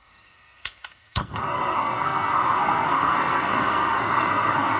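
Backpacking gas canister stove being lit: a faint hiss of gas as the valve opens, two sharp clicks about a second in, then the burner catches and runs with a steady, loud hiss.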